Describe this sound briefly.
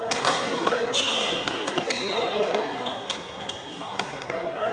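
Badminton doubles play in a large hall: many sharp racket strikes on the shuttlecock at irregular intervals, with short high squeaks and voices echoing in the hall.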